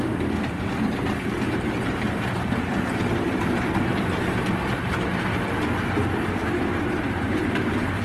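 HO scale model freight train running on the layout track: a steady rolling rumble of the cars' wheels on the rails with a low hum and faint scattered clicks.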